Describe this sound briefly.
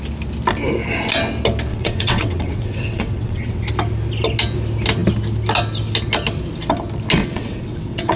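Socket ratchet clicking in irregular runs, with metal clinks and knocks, as the rear wheel hub's mounting bolts are spun out with an 18 mm socket. A low steady hum underneath.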